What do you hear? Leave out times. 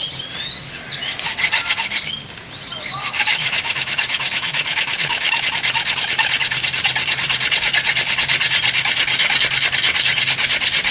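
Hand drill friction fire: a wooden spindle is spun back and forth between the palms, its tip grinding into a wooden hearth board.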